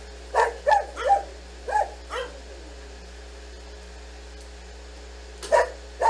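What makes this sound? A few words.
dog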